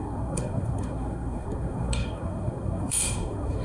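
Small hard plastic LEGO pieces being handled and pressed onto the model: a couple of faint clicks, then one sharp click about three seconds in, over a low steady hum.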